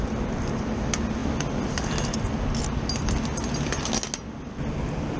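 Metal tools and clips on a hanging tool bag jingling and clinking in quick, irregular clicks, which stop about four seconds in. A steady low rumble runs underneath.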